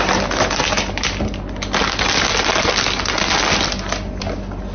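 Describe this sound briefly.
Cardboard blind box being opened and its packaging bag handled.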